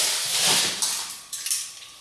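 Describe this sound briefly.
Cardboard shipping box being torn open: packing tape ripped and cardboard flaps pulled back, rustling and scraping.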